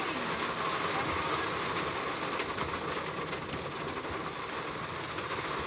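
Heavy rain on a moving car, heard from inside the cabin: a steady, dense hiss of rain hitting the roof and windshield, mixed with wet road noise.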